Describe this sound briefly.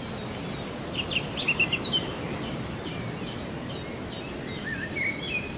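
A steady high insect trill runs unbroken, with clusters of short bird chirps and calls now and then.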